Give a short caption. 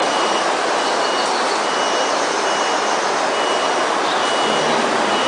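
Steady hum of distant traffic, with a faint high beep repeating over and over and a few short falling chirps on top.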